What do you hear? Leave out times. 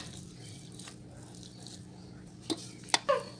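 Plastic rice paddle stirring cooked rice in a rice cooker's metal inner pot, scraping and knocking against the pot in a handful of sharp knocks.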